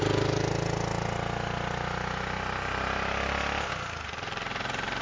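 BSA Gold Star 650's single-cylinder engine running as the motorcycle rides away along a lane, loudest at the start; the engine note changes about three and a half seconds in.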